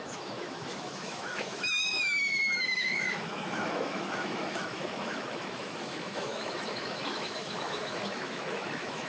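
Boat engine running at the trailer, its propeller churning the water, heard as a steady wash of noise. About one and a half seconds in, a loud high squeal sounds for about a second and a half, falling slightly in pitch.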